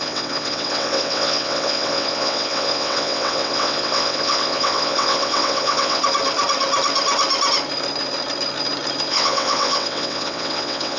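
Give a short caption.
Metal lathe cutting a chamfer on the edge of a ring, the tool chattering with a loud, steady high-pitched squeal that leaves chatter marks in the cut.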